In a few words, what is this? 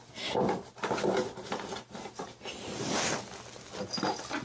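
dog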